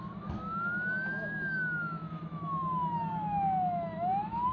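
Ambulance siren on a slow wail. Its pitch climbs for about a second and a half, falls for about two and a half seconds, and starts climbing again near the end, over a steady low hum.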